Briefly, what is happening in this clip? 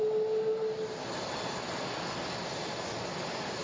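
Jet engines of an F-22 Raptor, its twin Pratt & Whitney F119 turbofans: a steady rush with a high whine while the fighter taxis.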